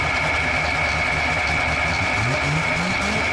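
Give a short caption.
Drag race car's engine idling, heard from inside its caged cabin.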